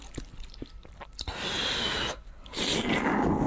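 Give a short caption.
Close-miked slurping of wide noodles in black bean sauce.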